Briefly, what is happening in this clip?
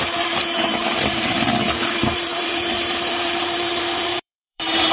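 Electric hand mixer beating eggs with sugar in a plastic bowl.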